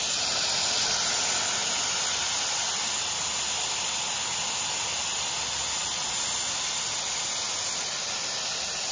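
Dyson Airwrap blowing hot air through its smoothing dryer attachment, a steady rushing hiss of airflow that cuts off suddenly near the end as it is switched off.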